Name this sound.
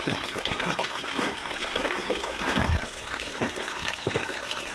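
water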